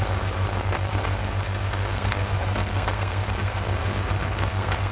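Vinyl record playing the blank groove between tracks: a steady low hum with scattered faint clicks of surface noise.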